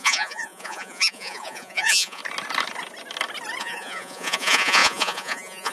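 Repeated short, sharp chirps and squeals from birds, with a rasping scrape about four and a half seconds in as a mould is dragged over dirt.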